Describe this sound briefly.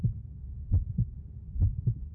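Heartbeat soundtrack.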